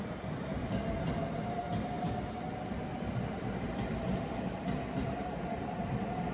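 521 series electric multiple unit pulling out of the platform: a motor whine that comes in about half a second in and slowly rises in pitch as the train gathers speed, over the clicking of its wheels crossing rail joints, often in pairs.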